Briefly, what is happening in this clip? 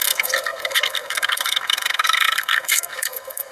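Irregular clicks, taps and rattles of metal parts handled by hand as an angle grinder is fitted onto a homemade steel grinder stand; the grinder itself is not running.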